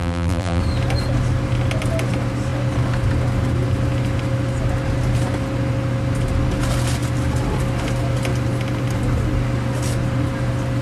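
Steady rumble and low hum inside a moving passenger train carriage, rolling at low speed, with a steady mid-pitched tone over it and faint scattered clicks. The sound cuts out for an instant near the end.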